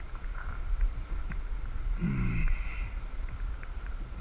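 Wind rumbling on the microphone, with a short grunt-like voice sound about two seconds in.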